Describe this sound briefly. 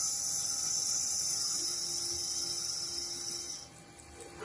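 Jones & Shipman cylindrical grinder running its wheel-dress cycle, with coolant pouring over the grinding wheel.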